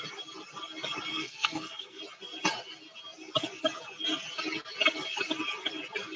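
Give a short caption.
Electric mixer with a whisk attachment running on high, beating egg whites and sugar toward stiff peaks, with an uneven hum and irregular ticking and clicking throughout.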